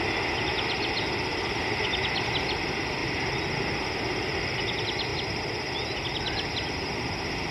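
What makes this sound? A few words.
outdoor ambience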